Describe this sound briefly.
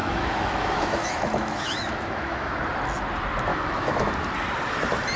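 Wind buffeting the camera's microphone: a steady rumbling rush, with a few faint high chirps in the background.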